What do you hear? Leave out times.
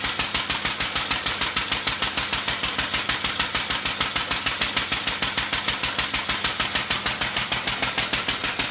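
Lister Junior single-cylinder stationary engine running steadily under its own power, with a rapid, even exhaust beat.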